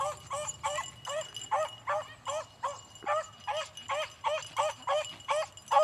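Beagles baying in quick, repeated high yips, about three a second without pause, the sound of hounds giving voice while running a scent trail.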